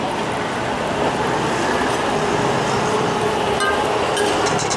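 Steady traffic-like street noise, with a few light clicks in the second half.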